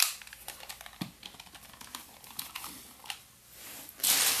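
Light plastic clicks and taps from a hand handling a Ben 10 Omnitrix toy. A little after four seconds in, a much louder rustling noise starts.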